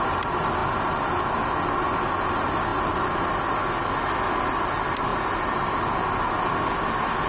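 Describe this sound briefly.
Steady road noise inside a moving car's cabin: tyre and engine noise at highway speed.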